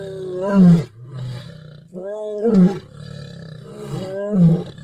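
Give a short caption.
Male lion roaring.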